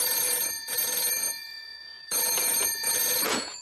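Old-fashioned rotary-dial telephone bell ringing twice, each ring about a second and a half long with a short pause between.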